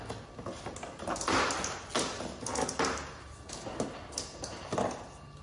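Hands working the frunk emergency release cable out through the tow-hook port of a Tesla Model 3's front bumper: a handful of knocks and taps with rubbing and rustling between, the loudest about a second in.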